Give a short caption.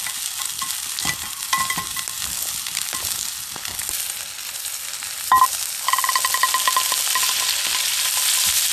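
Food sizzling as it fries in a pan.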